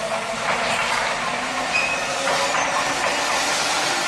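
Tobu 10030 series electric commuter train running slowly over points and rail joints: the wheels click and clatter unevenly over a steady rumble, with a faint motor whine slowly rising in pitch.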